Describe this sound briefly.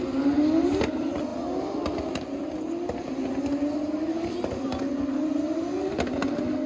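Formula 1 cars' turbocharged V6 engines accelerating past in a stream.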